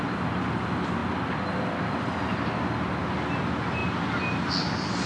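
Steady low outdoor background rumble with no distinct event, and a few faint, short, high chirps about three and a half to four and a half seconds in.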